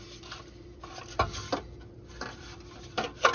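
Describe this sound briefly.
Metal exhaust parts rubbing, scraping and knocking as a loosened catalytic converter is worked out of a tight space under a minivan. The knocks are scattered and irregular.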